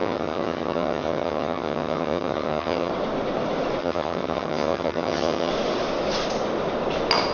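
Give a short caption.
Steady, loud mechanical drone with no clear pitch.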